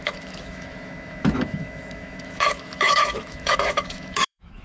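A spoon knocking and scraping in a pan as sauce is stirred into cooked pasta: a sharp knock about one and a half seconds in, then several short wet scraping bursts, over a steady hum. The sound breaks off suddenly near the end.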